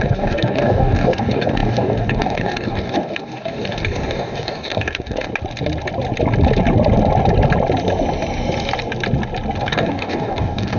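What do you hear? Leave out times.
Water heard through a camera in an underwater housing.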